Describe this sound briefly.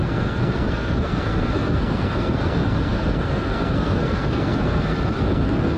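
Motorcycle running at a steady cruising speed on the open road, picked up by a camera mounted on the bike: heavy, steady wind rush on the microphone over the engine.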